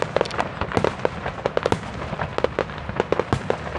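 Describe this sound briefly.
Fireworks display.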